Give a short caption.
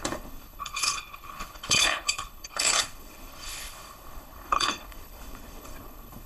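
Metal clinks and clatters of a brass Mul-T-Lock euro profile cylinder and steel picking tools being handled: the tools pulled out, the cylinder taken from a vise and set down on an aluminium pin tray. There are several sharp clinks.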